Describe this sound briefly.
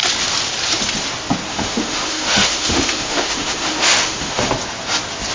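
A bed bug detection dog sniffing along a couch and into a corner while searching for bed bugs: irregular short bursts of breath noise, a few of them louder, with soft shuffling.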